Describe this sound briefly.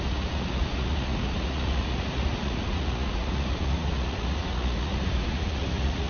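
Steady rushing of fast, turbulent river water, with wind rumbling on the microphone.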